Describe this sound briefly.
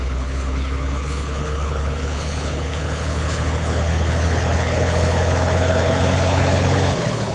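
A motor engine runs with a steady low drone that slowly grows louder.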